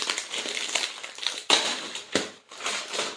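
Plastic snack packets crinkling and crackling as they are handled, with a louder crackle a little under two seconds in.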